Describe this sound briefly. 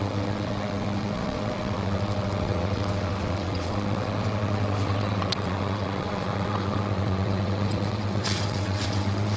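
Steady low machine hum, even and unchanging.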